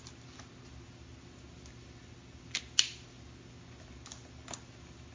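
A few scattered light clicks and taps from small objects being handled on a table, the sharpest a pair of clicks about two and a half seconds in, over a steady low electrical hum.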